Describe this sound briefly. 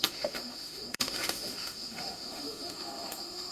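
Crickets chirring in a steady high-pitched trill, with a few sharp clicks and knocks of kitchen utensils.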